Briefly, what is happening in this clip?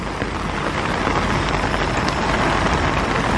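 Heavy rain pelting down in a sudden, violent downpour, heard from inside a bivvy.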